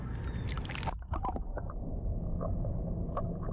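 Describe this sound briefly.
A man burping underwater, heard through the water.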